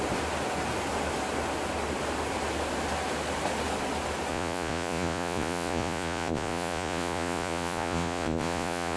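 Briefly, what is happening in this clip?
Steady rush of water and wind on the deck of the coastal ship MS Finnmarken under way, with a low steady hum underneath. A few brief knocks stand out.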